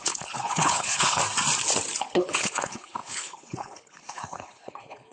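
Thick wet pond mud squelching and sloshing as hands scoop fish and slurry into a metal bowl, with a dense run of sharp wet clicks and splats. Later come quieter, scattered squelches as legs wade through the deep mud.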